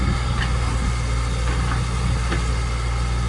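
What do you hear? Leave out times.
Caterpillar tracked excavator's diesel engine running steadily as it digs and swings loads of soil, with a few sharp knocks, three in all.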